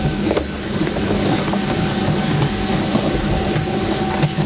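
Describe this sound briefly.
Workshop vacuum cleaner running steadily with a constant whine, its hose sucking up grinding dust around the bench.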